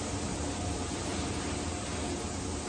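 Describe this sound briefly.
D&S 5000 touchless car wash running a wash cycle: a steady hiss of high-pressure water spray over a constant low hum from the machine as the gantry travels along a pickup truck.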